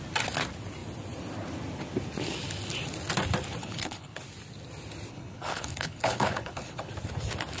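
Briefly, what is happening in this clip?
Dry, fire-charred bamboo stems and dead bamboo leaves crackling and rustling as a gloved hand pushes into the clump, with several sharp snaps of dry cane along the way.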